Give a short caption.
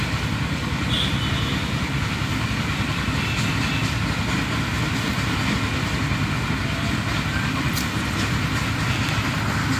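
A train passing on the railway line: a steady low rumble that holds level.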